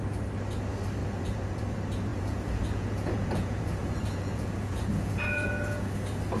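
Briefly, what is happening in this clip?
Interior running noise of an Edinburgh tram (CAF Urbos 3): a steady low hum with light rattles and ticks.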